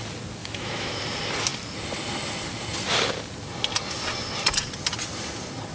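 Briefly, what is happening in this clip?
Steady low vehicle rumble, with irregular rustles and soft knocks over it.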